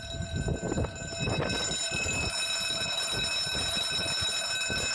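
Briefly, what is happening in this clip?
Level crossing alarm bells ringing continuously, the warning that the crossing sequence has started and a train is approaching.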